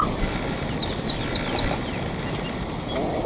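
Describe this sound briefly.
Male black-bellied bustard's display call: a short wavering croak.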